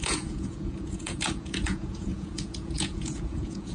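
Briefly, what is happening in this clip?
Scattered faint cracks and crackles of a crayfish's exoskeleton being pried and peeled away from the body by gloved hands.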